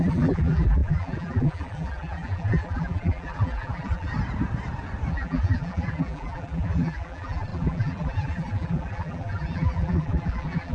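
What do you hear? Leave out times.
A large flock of geese calling continuously overhead, a dense chorus of many overlapping honks.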